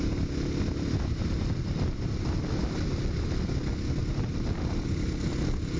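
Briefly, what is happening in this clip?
Motorcycle engine running while riding at road speed.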